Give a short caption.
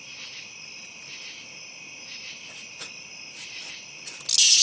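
Steady chorus of night insects trilling in a regular pulsing rhythm.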